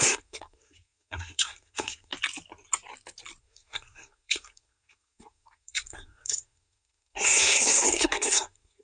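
Close-up chewing and biting of a soft potato and zucchini casserole: a bite right at the start, then scattered small wet mouth clicks, and a longer, louder stretch of chewing near the end as the next forkful goes in.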